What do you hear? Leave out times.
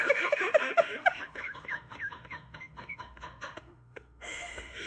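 A person laughing in two bouts of giggling.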